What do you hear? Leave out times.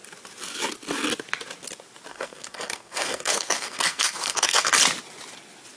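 Origami paper crinkling and rustling as the paper puppets are handled.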